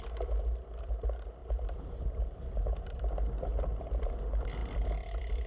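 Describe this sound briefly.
Road bike riding over brick and concrete paving, with wind rumbling on the bike-mounted camera and the bike rattling and clicking over the joints.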